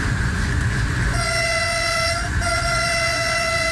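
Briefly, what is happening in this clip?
Diesel locomotive running along the track, heard from its front, with a steady low rumble.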